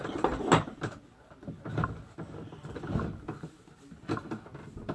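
Irregular bumps, clicks and rustles of handling close to the microphone.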